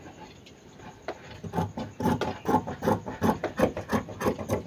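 Large tailoring scissors snipping through cotton blouse fabric, the blades sliding and clicking against the wooden surface beneath. A rapid run of short cuts starts about a second in, about three to four a second.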